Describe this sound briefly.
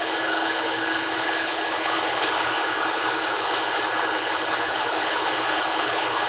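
Fadal 4020 vertical machining centre running with a steady whirring hum.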